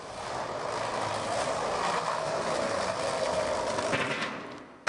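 Skateboard wheels rolling hard over brick paving. The rolling grows louder, holds, then fades, and a single sharp clack comes near the end.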